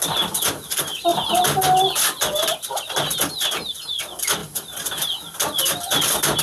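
Chickens around wire cages: a few short mid-pitched calls, a steady background of high chirping, and many clicks and knocks, the sharpest about two and six seconds in.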